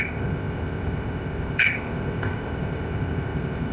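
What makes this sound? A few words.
touchscreen keypad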